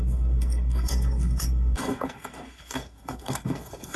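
A steady low hum that cuts off suddenly about two seconds in, with a few sharp clicks over it, then scattered light clicks and rustles of hands handling small objects on a desk.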